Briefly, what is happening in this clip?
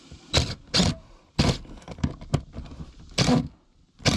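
DeWalt 20V cordless impact driver run in about six short trigger bursts, driving deck screws into wood to seat and tighten a camera mount.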